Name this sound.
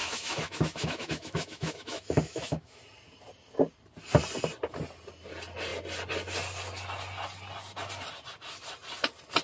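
shoe brush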